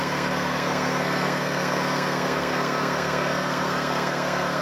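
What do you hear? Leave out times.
Bauer Junior II high-pressure breathing-air compressor running steadily, an even, unchanging machine drone with a strong low hum. It is building pressure while filling a breathing-apparatus cylinder toward 200 bar.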